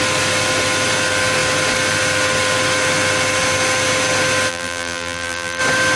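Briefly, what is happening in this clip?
Vacuum cleaner running steadily: a constant rush of air with an even motor whine made of several steady tones.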